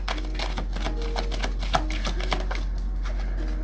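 A deck of tarot cards being shuffled and flicked by hand, with cards dropped onto a table: a quick, uneven run of small clicks, with a sharper card snap near the end.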